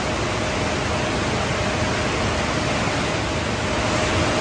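Steady rushing noise of moving air with a faint constant hum.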